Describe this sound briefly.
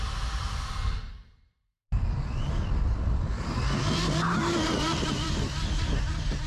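Steady background hiss with faint steady hums, broken by a short cut.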